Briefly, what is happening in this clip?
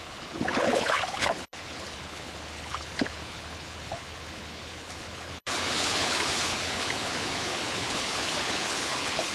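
Hands sloshing and splashing in shallow stream water while groping for shellfish and lifting them out, with water trickling off. There are a few short splashes.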